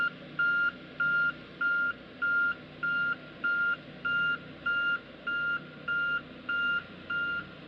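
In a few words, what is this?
backup alarm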